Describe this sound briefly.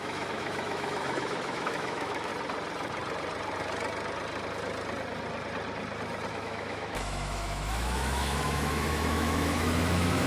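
An engine or motor running steadily.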